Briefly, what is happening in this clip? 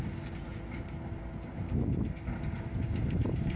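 GE 25-ton diesel switcher locomotive running and creeping slowly along the track: a steady low engine rumble with a held hum, and a few clunks as it rolls over the rough track.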